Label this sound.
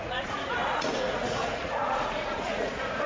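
teeter board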